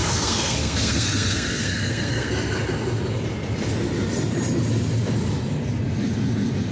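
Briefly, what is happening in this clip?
Double-stack intermodal train's well cars rolling past close by: a steady rumble of steel wheels on rail.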